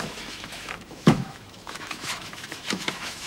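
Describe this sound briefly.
A few sharp knocks and thuds.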